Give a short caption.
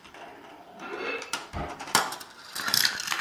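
Marbles running through a Gravitrax plastic marble run: rolling rattles along the rails and curved tracks, broken by sharp clicks and clacks as balls drop and strike the pieces.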